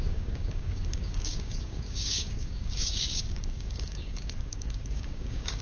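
Salt sprinkled by hand over meat and spices in a pot of water, heard as two short hissing patters, a little over one and a half and two and a half seconds in, over a low rumble, with a few sharp clicks near the end.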